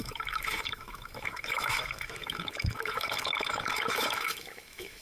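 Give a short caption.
Underwater bubbling and gurgling from a scuba diver, recorded below the surface.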